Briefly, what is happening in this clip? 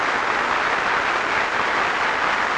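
A large crowd applauding steadily, the dense clapping of many hands.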